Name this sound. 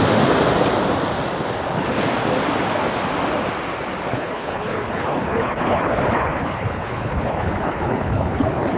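ocean waves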